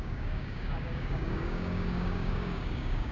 Walking through the park from the corner, Traffic Sound, Walking towards the north direction